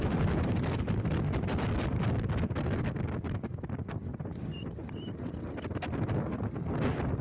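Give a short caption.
Wind rushing and buffeting over the microphone on a Yamaha Lander 250 motorcycle moving at road speed, rising and falling in gusts, with vehicle noise underneath.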